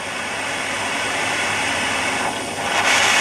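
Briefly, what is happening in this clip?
Small handheld gas torch burning with a steady hissing flame as it heats the edge of a polypropylene plug.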